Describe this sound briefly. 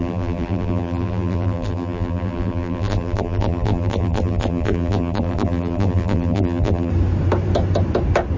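Rubber edge-guard trim being pressed and tapped onto a car door's edge.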